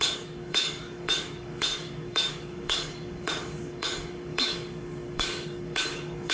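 Cross-peen hammer striking mild steel on the anvil in an even rhythm of about two blows a second, each blow ringing briefly. The peen is drawing the leaf out in width from its centre towards the edges.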